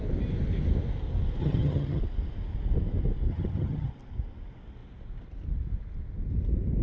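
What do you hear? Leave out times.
Strong wind buffeting the camera microphone.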